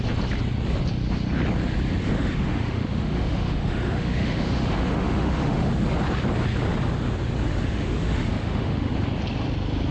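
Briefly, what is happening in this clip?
Dirt bike engine running steadily under way on a rough dirt and gravel track, with scattered clicks and knocks from the ride.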